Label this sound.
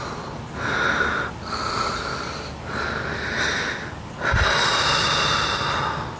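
breathing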